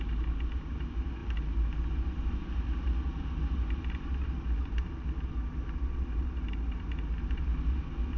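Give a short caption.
Wind rushing over the microphone of a camera mounted on a hang glider's wing in flight: a steady low rumble.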